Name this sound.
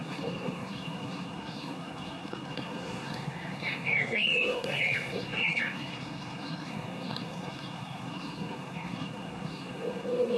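bird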